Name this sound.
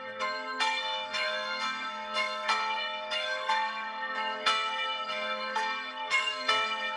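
church bell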